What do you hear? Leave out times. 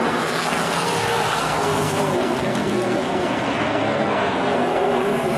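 A field of vintage modified race cars running at speed around an oval. Their overlapping engine notes rise and fall over and over as the cars pass and accelerate through the turns.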